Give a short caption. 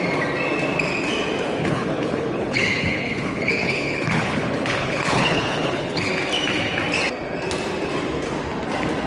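Badminton play in a large sports hall: sharp, irregular racket strikes on the shuttlecock and short high squeaks of shoes on the court floor, over a steady background murmur of voices.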